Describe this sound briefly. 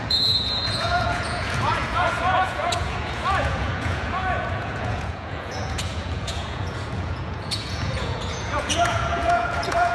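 Gym sounds of a basketball game: a ball bouncing on the hardwood court, with players and spectators shouting in an echoing gym.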